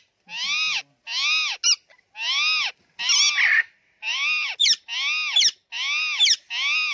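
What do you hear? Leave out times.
Indian ringneck parakeets squabbling.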